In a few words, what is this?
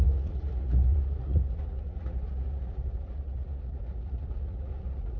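car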